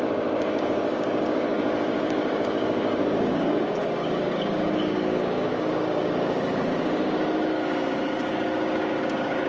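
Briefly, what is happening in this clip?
A metalworking machine tool running steadily, a machine hum of several steady pitches.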